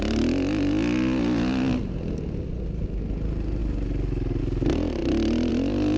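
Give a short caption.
Motocross dirt bike engine heard close from the rider's own camera, revving up and falling back again and again as it is ridden hard round the track, with clattering knocks from the bike over rough ground.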